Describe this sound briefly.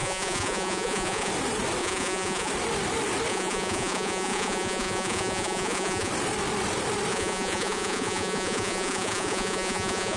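A row of sport motorcycles revving hard together inside an underground car park, a loud continuous roar. After a cut, a car engine is revved up and down in repeated blips.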